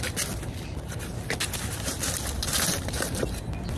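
Footsteps on brick steps: a few light taps and scuffs, the sharpest about three and a half seconds in, over a steady low background rumble.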